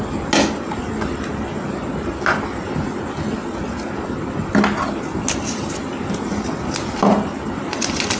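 Plastic toy capsule being pried open and handled: four sharp plastic clicks a couple of seconds apart, the last the loudest. Near the end comes a short crinkly rustle as the folded paper insert is unfolded.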